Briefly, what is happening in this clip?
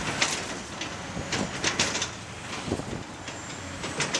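Caterpillar 345C hydraulic excavator working.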